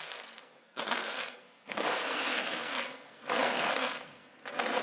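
Modified Nissan Silvia's exhaust revving hard in four rasping surges as the car pulls away, each one cutting off sharply between throttle blips.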